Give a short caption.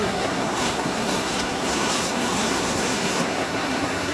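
Steady noisy rumble at a wood-fired rotisserie chicken grill.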